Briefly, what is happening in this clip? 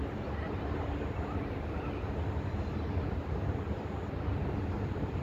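Steady low rumble of outdoor background noise, with a faint hum underneath.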